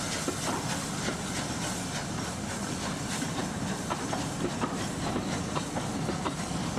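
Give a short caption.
Coaches of a steam-hauled passenger train rolling past, their wheels clicking over rail joints.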